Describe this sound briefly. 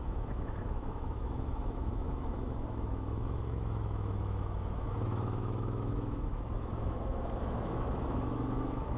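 Honda X-ADV's 745 cc parallel-twin engine under way on the road, mixed with heavy wind noise on the camera microphone.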